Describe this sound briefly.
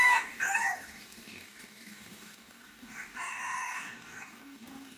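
Farmyard fowl: chickens clucking and roosters crowing, a string of separate calls.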